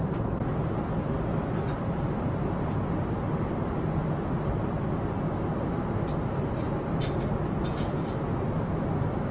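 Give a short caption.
Steady jet airliner cabin noise, engine and airflow rumble heard inside the cabin.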